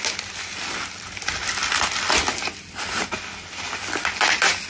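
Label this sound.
bubble wrap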